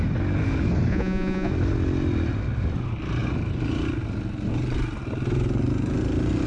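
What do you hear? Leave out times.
A small pit bike's engine running under way on a dirt trail, its note rising and falling as the throttle opens and closes.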